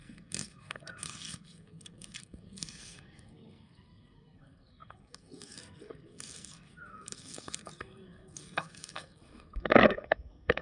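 Onions being sliced on a boti, the upright foot-held Bengali cutting blade: a run of short, crisp crunching cuts, with a couple of louder knocks near the end.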